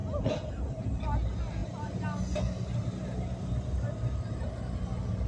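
Vintage Blackpool Balloon double-deck electric tram rolling slowly into a stop along street track, a steady low rumble under voices in the first couple of seconds.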